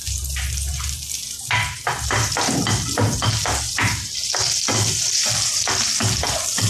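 Butter and olive oil sizzling in a frying pan, the sizzle growing louder about four and a half seconds in. From about one and a half seconds in, a spatula stirs them with quick scraping, tapping strokes against the pan.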